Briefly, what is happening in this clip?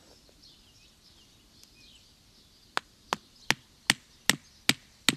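A wooden tent stake being hammered into forest ground.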